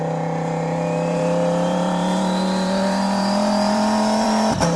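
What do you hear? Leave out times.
Audi R8's V10 engine running under load, its pitch rising slowly as the car accelerates.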